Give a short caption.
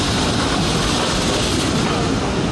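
Steam-hauled passenger train pulling away, its coaches rolling past with steady wheel noise on the rails and a hiss of steam.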